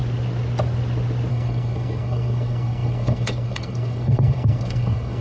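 Automatic freezer ice maker working through its cycle: a steady low hum, a sharp click a little past halfway, another click just after, then a few soft knocks.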